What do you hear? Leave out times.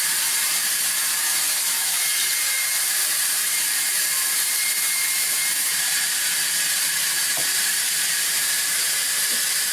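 Large band saw ripping a thick wooden plank: a steady, high-pitched cutting noise with a thin, constant whine running through it.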